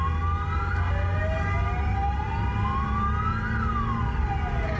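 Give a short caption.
Fire-response vehicle siren wailing.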